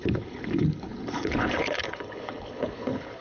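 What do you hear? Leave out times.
Water splashing and sloshing around a kayak in an indoor pool as it is heeled over and paddled.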